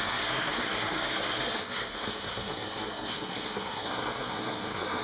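Ocean surf and wind on the microphone: a steady rush of noise that eases a little about one and a half seconds in.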